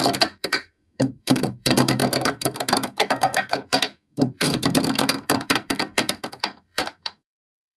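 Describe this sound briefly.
Small magnetic balls clicking and snapping together: single sharp clicks.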